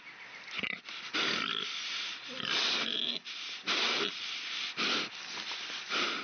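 Pig grunting and squealing: a series of short, harsh calls, roughly one a second, some with a thin high squealing edge.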